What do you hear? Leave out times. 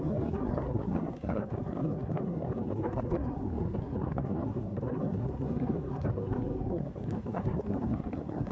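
Harnessed sled dogs yelping and barking excitedly, many high calls overlapping.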